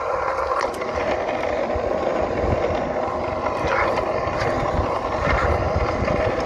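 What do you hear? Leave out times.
Stunt scooter wheels rolling over rough asphalt, a steady rumble and hiss, with a few sharp knocks along the way.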